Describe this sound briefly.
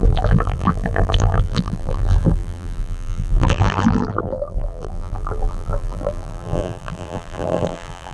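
Muffled underwater sound of a river picked up by a submerged camera: a dense low rumble and gurgle of moving water.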